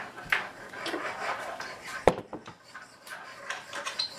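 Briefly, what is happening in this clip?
Knives and forks clinking and scraping on dinner plates as a meal is eaten, with dishes knocked down on a wooden table now and then.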